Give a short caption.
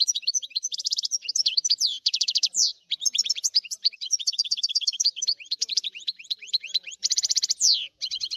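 European goldfinch singing: a long, almost unbroken run of rapid twittering trills and chirps.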